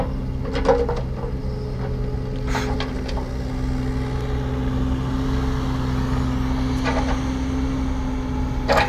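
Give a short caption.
2011 Yanmar VIO20-4 mini excavator's diesel engine running steadily while the arm and bucket are worked and the upper structure swings round, with a few sharp clunks from the arm and bucket.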